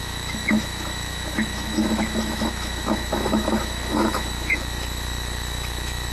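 Bluebirds moving about inside a wooden nest box: short scratches and knocks of claws and bodies against the wood and the nest grass, busiest between about two and a half and four seconds in as the male lands at the entrance hole. A steady electrical hum sits underneath.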